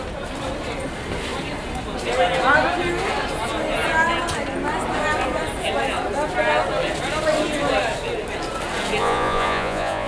North Capitol Street, Washington, DC, USA - Union Station McDonald
In front of the McDonald in Union Station.
A very busy Thursday noon.
December 2016